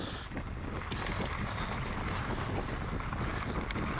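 Mountain bike descending a rough dirt and rock trail at speed: a steady rush of wind buffeting the microphone over tyre noise, with many quick rattles and knocks from the bike over the ground.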